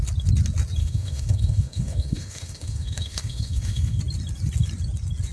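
Goats grazing, with faint scattered clicks of grass being cropped over a low, uneven outdoor rumble.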